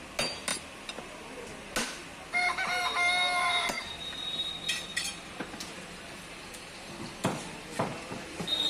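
Sharp knocks of a butcher's knife against a wooden chopping block as beef is cut, coming irregularly. A long pitched call is heard about two and a half seconds in.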